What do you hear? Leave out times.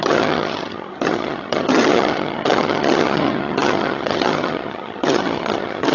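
Consumer fireworks and firecrackers going off in rapid, overlapping succession: a dense run of sharp bangs, each with a trailing echo, several louder blasts among them.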